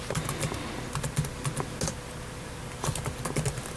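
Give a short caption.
Keystrokes on a computer keyboard: faint, quick runs of key clicks.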